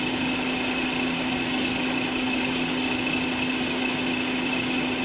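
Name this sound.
blender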